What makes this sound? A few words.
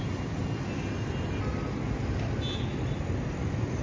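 traffic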